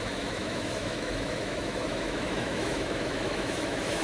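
Steady mechanical drone with even level throughout, with faint rustling of cotton fabric near the end as a pillowcase is handled.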